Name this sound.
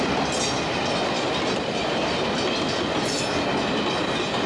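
freight train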